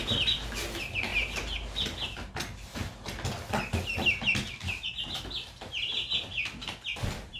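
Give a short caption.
Half-grown chicks peeping over and over in short high cheeps that come in quick runs, with scattered light taps and scratches.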